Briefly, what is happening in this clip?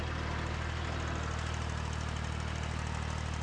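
Ursus C-360 3P tractor's four-cylinder diesel engine running, heard from inside the cab while the mounted boom sprayer works.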